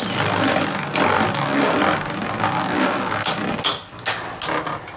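Two Beyblade Burst spinning tops whirring as they spin in a plastic stadium, then clacking sharply against each other about five times in the last two seconds.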